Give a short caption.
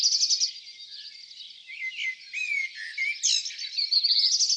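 Dawn chorus of several songbirds singing at once: a dense weave of high chirps, trills and whistled phrases.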